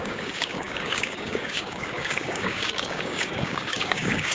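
Kayak paddle blades dipping and splashing in the water in irregular strokes, over a steady rush of water along the hull of an inflatable kayak.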